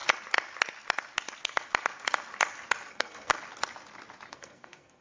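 Audience applauding, with a few louder single claps standing out over the crowd's clapping. It thins out and dies away near the end.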